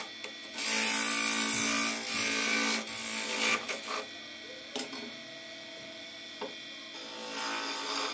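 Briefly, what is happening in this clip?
Steel chisel cutting into a spinning wooden spindle on a wood lathe, carving captive rings free.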